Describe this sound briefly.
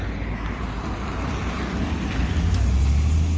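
Street traffic: a car passing on the road.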